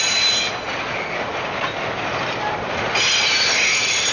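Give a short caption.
Passenger excursion train rolling along, heard from aboard: a steady rumble of wheels on rail.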